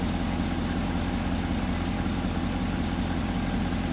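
A vehicle engine idling steadily, a low, even hum with no change in speed.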